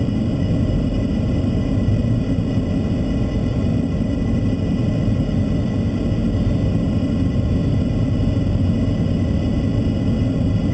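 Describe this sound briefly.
Transall C-160's two Rolls-Royce Tyne turboprop engines running steadily, heard inside the cockpit on approach to land: a loud low rumble with several steady high whining tones above it.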